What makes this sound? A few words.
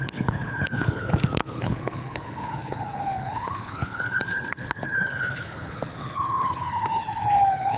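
siren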